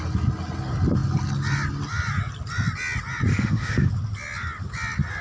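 Crows cawing in a quick repeated series that starts about one and a half seconds in, over a low rumble.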